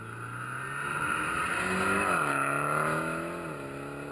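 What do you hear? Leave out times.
Rally car engine pulling hard on a gravel stage, its note climbing and dropping back as it shifts up through the gears.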